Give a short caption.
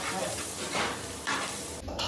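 Sliced onions sizzling in hot oil while a metal spatula is stirred through them, scraping and clinking irregularly against the bottom of a large aluminium pot, some strokes ringing.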